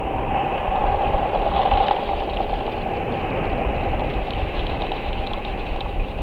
Covehithe, UK - Waves and small pebbles washing a tree trunk on the beach contact mic
Waves and small pebbles washing along a tree trunk half in the sea recorded with a contact mic. It is the same recording as in the mix above but heard on its own.
England, United Kingdom